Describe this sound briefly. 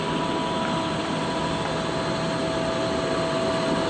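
Large Lodge & Shipley engine lathe running under power: a steady mechanical drone from its drive and gearing, with two steady whining tones.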